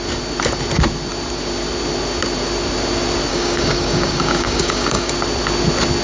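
Laptop keyboard typing: scattered key clicks at an irregular pace, with one heavier knock about a second in, over a steady electrical hum.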